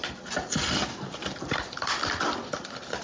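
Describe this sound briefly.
Foil Yu-Gi-Oh booster pack wrappers crinkling and tearing as the packs are handled and opened by hand, in quick irregular crackles.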